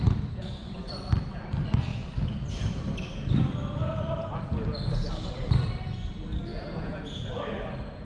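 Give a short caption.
Indistinct voices echoing in a large gym.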